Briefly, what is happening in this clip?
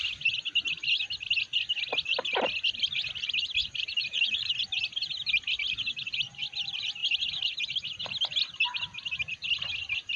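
A brood of young free-range village chicks peeping continuously in a dense, high-pitched chorus, with a few short lower calls now and then.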